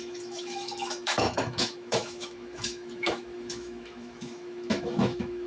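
Sweet tea being poured into a glass, with several sharp clinks of ice against the glass, over a steady low hum.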